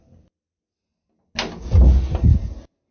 Sound effects > Objects / House appliances
Opening and Closing Door Sounds
Opening, Closing, Door